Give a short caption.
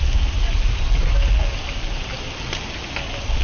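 Food sizzling on a round flat-top griddle, a steady hiss. Wind buffets the microphone in uneven low rumbling gusts, the loudest part of the sound, and a few faint clicks come through.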